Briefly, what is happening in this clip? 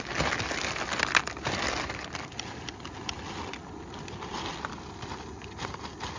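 Plastic zip-top bag crinkling as dry ramen noodles inside it are crushed by hand.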